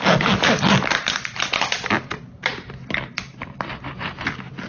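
Plastic soda bottle crackling and crinkling as it is cut and gripped by hand: a dense run of rapid crackles for about the first two seconds, then sparser single clicks.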